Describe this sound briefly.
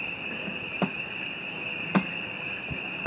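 A steady, high-pitched chorus of frogs trilling, typical of spring peepers.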